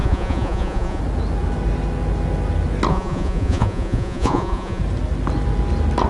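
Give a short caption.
Tennis rally on a clay court.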